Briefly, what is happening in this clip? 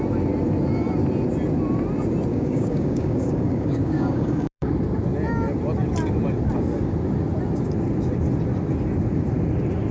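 Steady cabin noise of a jet airliner in flight, heard at a window seat beside the wing: the engines and rushing air make a loud, even noise.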